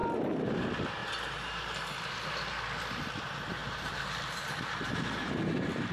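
Tatra M 290.0 'Slovenská strela' railcar running past along the track with a steady mechanical hum. Right at the start, a short horn note sounds over wind buffeting the microphone, then the wind noise drops away about half a second in.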